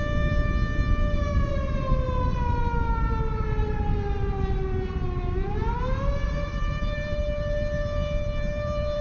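Air-raid siren sounding one steady wail. About a second in it slides slowly down in pitch, then about five seconds in it swings quickly back up and holds again. A loud, constant low rumble lies underneath.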